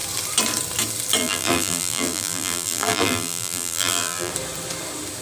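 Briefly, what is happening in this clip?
Slotted steel spatula stirring and scraping shredded cabbage in a stainless steel kadai, with irregular clinks and scrapes over the light sizzle of the cabbage sautéing in oil.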